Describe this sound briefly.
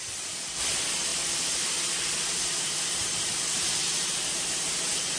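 Packing machinery in a factory workshop running steadily: a continuous mechanical hum and hiss with a few steady tones.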